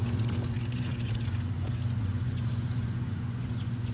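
A steady low hum, like a machine running, with faint scattered ticks and rustles over it.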